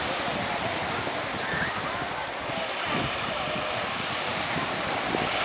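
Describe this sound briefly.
Small sea waves lapping and breaking at the shoreline, a steady wash, with wind buffeting the microphone in uneven low rumbles.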